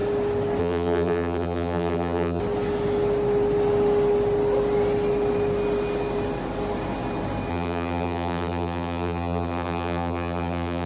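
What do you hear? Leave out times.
Steady whirring drone of a running PE cast stretch film production line, its motors and blowers running together with a steady hum tone.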